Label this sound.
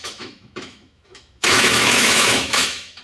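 impact gun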